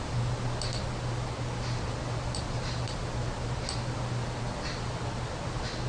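Computer mouse button clicking a handful of times, two clicks close together about a second in and single clicks a few seconds later, over a steady low hum and hiss.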